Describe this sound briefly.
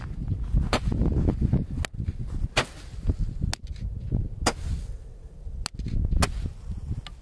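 Roman candle (Sterminator) firing its shots one after another.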